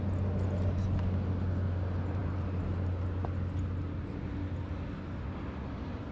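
Steady low engine hum, like vehicle traffic, with a couple of faint clicks; it fades slightly toward the end.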